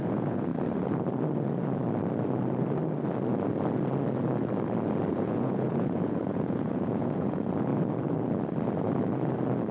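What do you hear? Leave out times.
Steady, loud rush of airflow over the microphone of an iPhone 4 strapped to a Radian Pro RC glider in flight.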